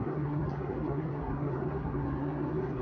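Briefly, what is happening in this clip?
Steady cabin noise of a jet airliner in flight, heard inside the cabin: an even rush of air and engine noise over a constant low hum that does not change.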